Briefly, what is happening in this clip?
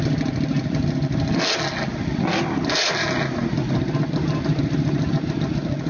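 Ducati 899 Panigale's 898 cc Superquadro twin running through an Austin Racing aftermarket exhaust, with the bike standing still.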